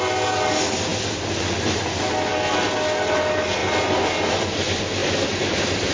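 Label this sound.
freight train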